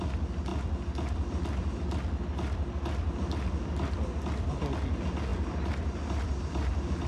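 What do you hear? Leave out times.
Crowd chatter in an indoor domed baseball stadium, with a steady low hum and a faint regular ticking beat running through it.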